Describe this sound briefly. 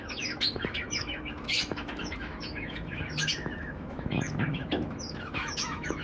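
Small caged finches, strawberry finches (red avadavats) among them, chirping.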